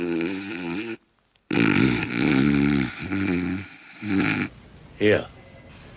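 A man snoring loudly in long, drawn-out snores with a wavering pitch, several in a row. They are broken by a moment of dead silence a little over half a second in and stop near the end, just before a short spoken "yeah".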